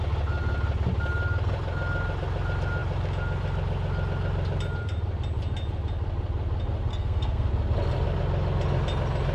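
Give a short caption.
Heavy diesel engine of yard lifting equipment running close by, its pitch and load changing a few times as a railcar wheel set is lifted.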